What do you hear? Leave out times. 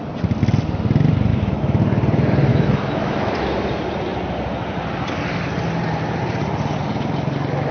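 Motor traffic going by.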